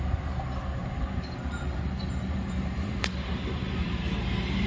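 A vehicle engine running with a steady low rumble that grows louder near the end, and a single sharp click about three seconds in.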